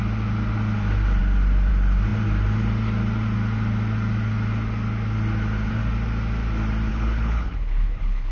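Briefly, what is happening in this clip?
JCB 3CX backhoe loader's diesel engine running under load as the machine drives and works its loader bucket, the engine note stepping up and down with the throttle. The sound briefly dulls.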